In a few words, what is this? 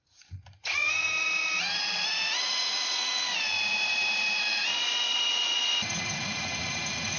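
drill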